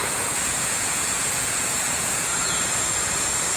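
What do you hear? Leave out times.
Insects chirring steadily at a high pitch, with a few short knocks and rustles scattered through.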